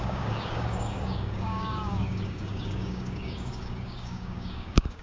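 Outdoor background of small birds chirping over a steady low hum, with a single sharp knock about four and a half seconds in.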